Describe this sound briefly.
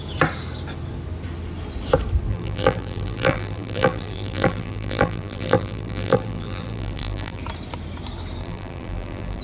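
Large kitchen knife chopping a red chili pepper on a wooden cutting board.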